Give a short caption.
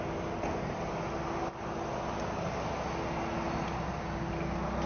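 Street traffic noise with a motor vehicle engine running steadily.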